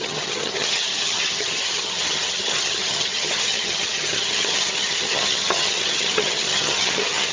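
Chopped tomatoes and onions sizzling in oil in a non-stick pan, with a steady hiss, while a wooden spatula stirs them, adding a few light scrapes and taps.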